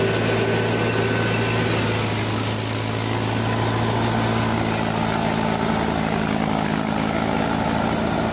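Mahindra 575 DI XP Plus tractor's four-cylinder diesel engine running steadily under load while driving a wheat thresher, with the thresher's machinery running along with it. The engine's low note shifts about halfway through.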